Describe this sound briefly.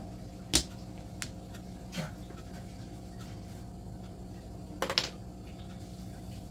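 Mahjong tiles clicking as players draw, set down and discard them on the table.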